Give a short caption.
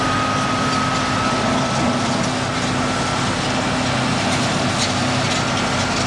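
Large hydraulic excavator, a Liebherr R992, with its heavy diesel engine running steadily under load and a thin high whine over the engine.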